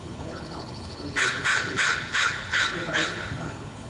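A bird calling six times in quick succession, harsh calls about three a second, starting about one and a half seconds in.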